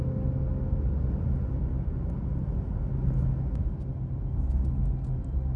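Car driving at road speed, heard from inside the cabin: a steady low rumble of tyres and engine, with a few faint ticks in the second half.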